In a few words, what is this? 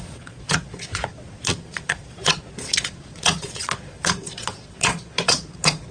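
slime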